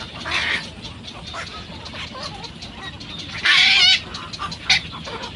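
Birds calling: a short call under half a second in, a loud rapid rattling call about three and a half seconds in, and two shorter calls near the end.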